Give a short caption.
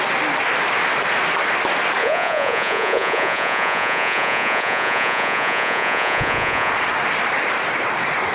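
Audience applauding steadily.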